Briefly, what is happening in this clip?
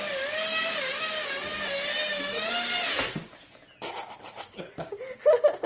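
HobbyKing Swamp Dawg RC airboat's electric motor and caged propeller whining, its pitch rising and falling again and again as the throttle is worked, with brief dips.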